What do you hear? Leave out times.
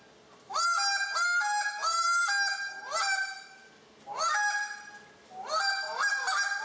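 A hand-held goose call blown to imitate Canada geese.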